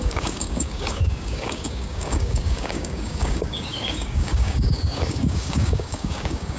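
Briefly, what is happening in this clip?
Footsteps of someone walking along a path and onto grass, with irregular low thumps and rumbles from a hand-held camera. A few faint bird chirps.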